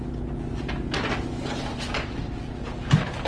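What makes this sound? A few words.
handling noises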